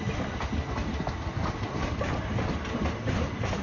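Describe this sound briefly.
Northern passenger train passing close by: wheels rumbling and clattering over rail joints and pointwork, with a thin steady high-pitched whine held over it.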